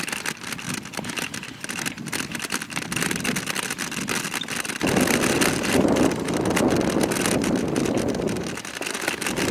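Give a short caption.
Kick bike rolling along an unpaved forest path: a steady rumble and rattle from the wheels and frame.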